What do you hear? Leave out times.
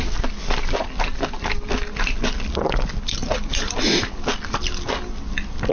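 Close-miked chewing of a mouthful of raw marinated shrimp with the mouth closed: a run of quick, irregular wet clicks and smacks.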